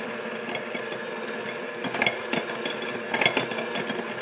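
KitchenAid electric hand mixer running steadily, its beaters lightly beating egg yolks in a glass bowl. A few sharp clicks sound in the second half as the beaters tick against the glass.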